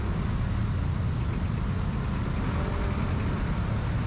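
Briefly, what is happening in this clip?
Dense road traffic heard from among the vehicles: a steady low rumble of engines and tyres.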